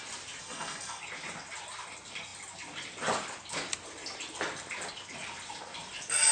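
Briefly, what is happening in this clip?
Steel tomahawk head held against a large spinning grindstone.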